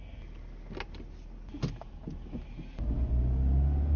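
Small car's engine idling just after starting, with a couple of sharp clicks; about two and a half seconds in it revs up louder with a rising pitch as the car pulls away.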